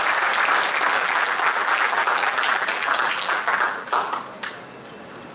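Audience applauding, thinning out to a few last claps about three and a half to four and a half seconds in.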